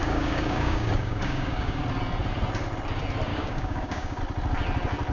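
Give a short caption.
Royal Enfield Himalayan's 411 cc single-cylinder engine running as the motorcycle is ridden over a rough dirt and mud track.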